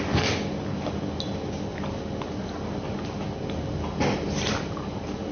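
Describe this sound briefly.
Eating sounds: vegetables being bitten and chewed.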